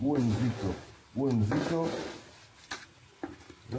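A man's voice speaking two short phrases, followed by a quieter stretch with two sharp clicks near the end.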